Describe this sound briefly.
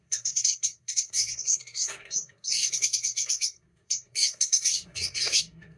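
Fischer's lovebirds calling in shrill bursts of rapid chirps, over and over with short pauses, along with the flapping of wings as birds fly.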